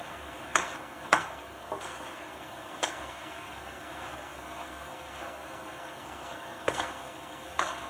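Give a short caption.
Adobo sizzling in a wok on an induction cooker while a metal ladle stirs it, knocking and scraping against the pan.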